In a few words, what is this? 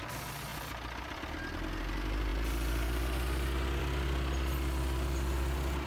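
vehicle engine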